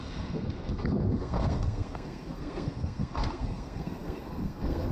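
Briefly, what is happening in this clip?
Downhill mountain bike ridden fast over paved streets, heard from a camera on its handlebar: continuous wind rush and tyre rumble, with irregular sharp clacks and rattles as the bike hits bumps.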